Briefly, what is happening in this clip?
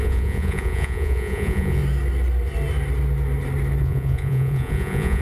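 Mazda MX-5 race car's engine heard from inside the cockpit at racing speed, revving hard and climbing in pitch through the gears.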